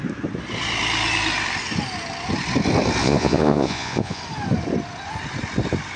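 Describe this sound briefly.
Mercedes-Benz Conecto articulated city bus running close by.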